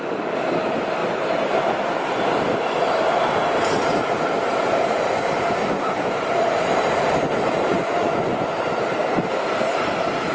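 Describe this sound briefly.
Intermodal freight train of wagons loaded with semi-trailers rolling past.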